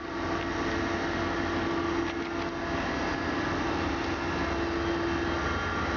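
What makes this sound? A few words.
machinery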